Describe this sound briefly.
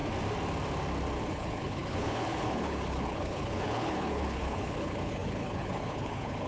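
A 1980 Gilson garden tractor's 16 hp Briggs & Stratton opposed-twin engine, just started and running.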